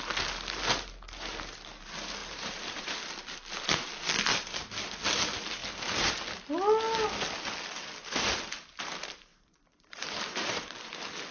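Clear plastic packaging bag crinkling and rustling as it is handled and opened, with a brief pause about three-quarters of the way through.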